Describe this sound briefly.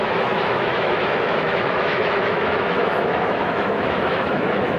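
Jet noise from the Frecce Tricolori's Aermacchi MB-339 jets flying in formation.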